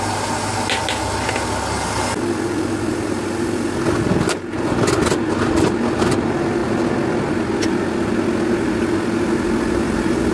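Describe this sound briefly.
Strawberry jam boiling hard in an aluminium pan on full heat, a steady bubbling rumble that grows slowly louder as the boil builds. A few sharp knocks of a metal spoon against the pan come through it.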